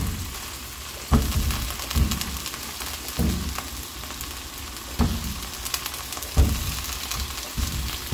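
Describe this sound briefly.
Pieces of sundae (Korean blood sausage) sizzling gently in a little oil in a nonstick frying pan, a steady hiss. Over it, irregular soft knocks and clicks as more pieces are snipped off with kitchen scissors and dropped into the pan.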